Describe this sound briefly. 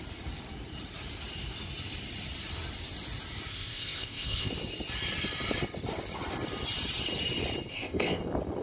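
Container wagons of a freight train rolling past close by.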